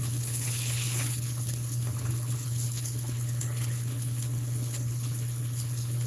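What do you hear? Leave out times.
Chicken kabab patties sizzling steadily in hot oil in a flat frying pan, with a few brief scrapes or knocks of a spatula against the pan as they are turned.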